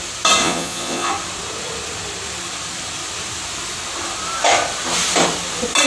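Steel spatula stirring and scraping chopped banana flower around a steel pan over a gas flame, with a steady sizzle from the frying. Sharp scrapes against the pan come twice about half a second in and twice near the end, with a quieter stretch of plain sizzling in between.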